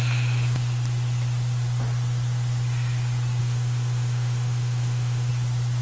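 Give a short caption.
A steady low hum.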